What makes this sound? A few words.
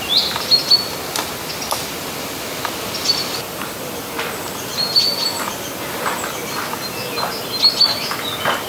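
birds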